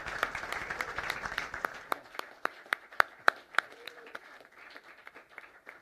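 Small studio audience applauding, the applause dying away to a few scattered, separate claps.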